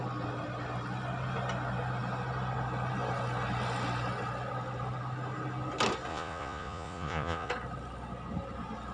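Caterpillar hydraulic excavator's diesel engine running under load as the machine swings and dumps a bucket of soil, with a steady low drone that drops away about two-thirds through at a single sharp knock, followed by a few lighter clicks as the arm swings back to dig.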